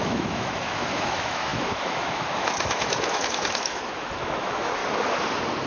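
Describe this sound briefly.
Lake Michigan waves washing onto the shore, the surf swelling and easing, with wind buffeting the microphone.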